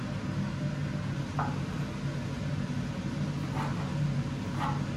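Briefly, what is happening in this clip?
Kitchen knife slicing pickled gherkins lengthwise on a bamboo cutting board.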